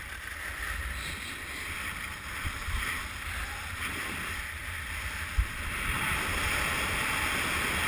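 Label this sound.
snowboard on snow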